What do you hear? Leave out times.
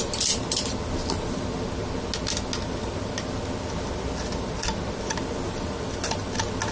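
Scattered small metallic clicks and ticks of a screwdriver working the screws of a 2.5-inch hard drive's metal mounting bracket.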